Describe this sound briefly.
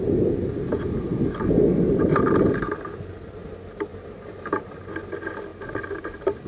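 House sparrows pecking and shuffling on a wooden feeder tray: irregular light taps and scratches on the wood from beaks and feet among the seed.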